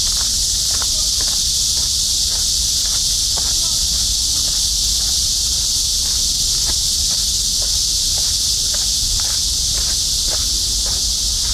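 A steady, loud, high-pitched insect chorus droning without a break. Beneath it, a walker's footsteps fall on the path at about two steps a second.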